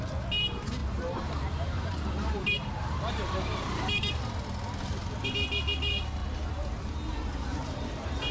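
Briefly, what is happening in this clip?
Busy street-market ambience: many people talking, with car traffic and repeated short, high-pitched horn toots, some in quick runs of several beeps, under a steady low rumble.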